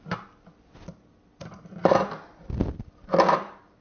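Handling noise from a plastic telescope-mount housing and its wiring: a few sharp clicks and knocks, then two short bouts of rustling and scraping as the loose cover and cable harness are moved.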